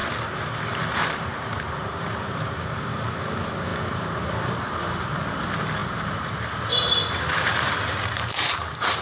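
Steady low background hum with light rustling of clothes being handled, and two short handling noises near the end.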